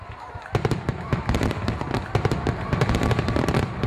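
Fireworks going off: a dense, irregular run of crackles and pops over low rumbling booms, starting about a second in.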